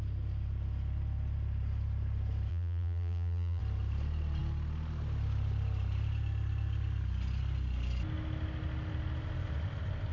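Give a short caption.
Engine of a truck-mounted forklift running steadily while it carries a pallet load of wood pellets, with a strong low drone that changes level abruptly a few times.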